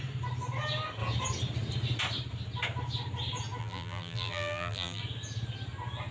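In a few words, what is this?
chicken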